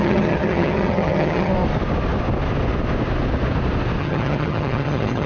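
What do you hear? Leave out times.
Can-Am Maverick X3's turbocharged three-cylinder engine under power, heard from inside the cab.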